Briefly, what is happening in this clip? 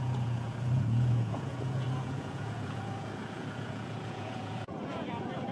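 Road traffic.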